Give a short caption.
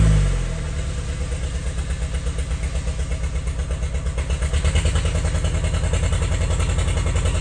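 Diesel engine of a log-skidding machine running at high revs.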